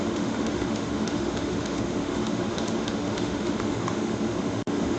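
Spoon stirring a drink in a stainless-steel travel mug, clinking lightly against the inside in small irregular ticks, a few each second, over a steady background hiss.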